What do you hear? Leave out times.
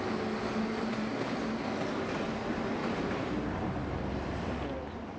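Locomotives moving through a rail yard: a shunting locomotive hauling coaches with a humming motor whose pitch shifts, over a steady rumble of rail and yard noise.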